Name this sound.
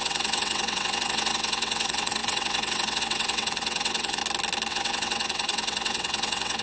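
motor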